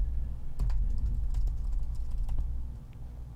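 Typing on a computer keyboard: faint, irregular keystroke clicks.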